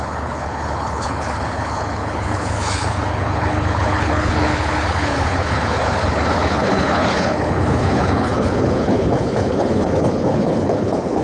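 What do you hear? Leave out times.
Direct Rail Services Class 68 diesel locomotive heading a freight train, running toward the listener and growing steadily louder.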